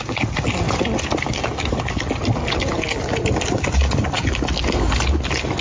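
Several piglets eating pelleted feed from a bowl: rapid wet crunching, chewing and smacking, with a low thump about three and a half seconds in.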